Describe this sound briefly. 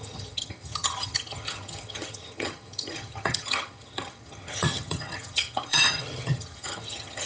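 Close-up eating sounds of pani puri: crisp shells crunching, chewing and wet mouth noises, with scattered clicks and clinks of utensils on dishes.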